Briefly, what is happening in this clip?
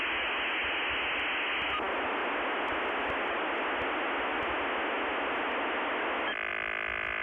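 Dial-up modem handshake.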